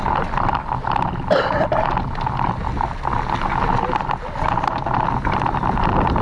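Bicycle riding over a rough offroad trail: the bike rattles and knocks many times over the bumps, with wind rumbling on the microphone.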